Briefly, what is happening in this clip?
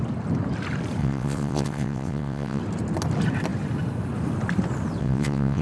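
Wind buffeting the microphone in a steady low rumble, over the slap of choppy waves against a boat hull, with a few light clicks scattered through.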